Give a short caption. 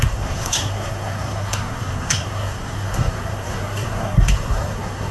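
Person eating: chewing with scattered small clicks and smacks, over a steady low hum.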